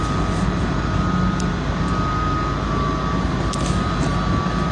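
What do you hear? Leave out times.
Class 755 bi-mode train standing at the platform with its diesel power pack and cooling fans running.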